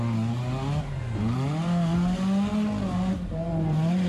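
Off-road 4x4's engine revving hard as it powers through a rocky river ford. Its pitch drops about one and a half seconds in and climbs again, and water hisses and splashes around the vehicle, loudest about two and a half to three and a half seconds in.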